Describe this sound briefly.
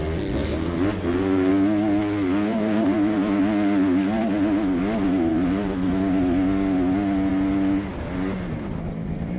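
Dirt bike engine under throttle, its pitch wavering up and down as the rider works the throttle.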